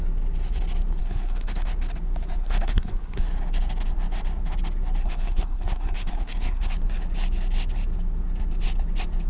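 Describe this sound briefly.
Pencil scratching on drawing paper in quick sketching and hatching strokes, over a steady low hum.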